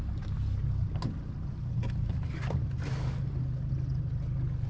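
An engine idling steadily, with scattered light knocks and clicks and a short rushing noise about three seconds in.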